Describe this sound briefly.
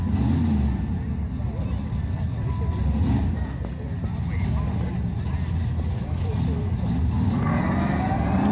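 Drag race launch of a Ford SVT Lightning pickup and another car.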